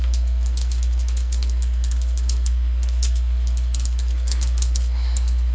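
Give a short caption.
Typing on a computer keyboard: runs of quick keystrokes broken by short pauses, over a steady low hum.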